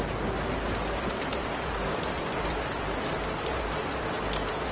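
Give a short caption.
Steady, rain-like hiss with scattered crackles and clicks, over faint sustained low tones.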